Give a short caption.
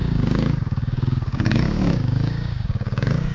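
Dirt bike engine running close by, its revs rising and falling in short throttle blips, with a few sharp clattering knocks.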